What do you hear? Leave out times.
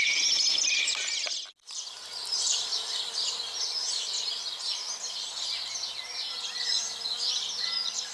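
Many small birds chirping densely together, with a high, steady insect-like buzz underneath.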